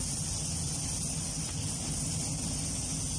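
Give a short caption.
Paint spray gun hissing in two long bursts of compressed air as it sprays clear coat.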